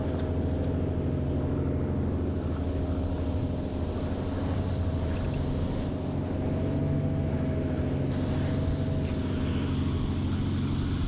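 Motorboat engine running steadily at trolling speed, with a steady whine and the rushing wash of the wake and wind over it.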